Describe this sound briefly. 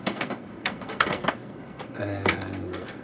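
Rain falling on a greenhouse roof, heard as many irregular sharp taps.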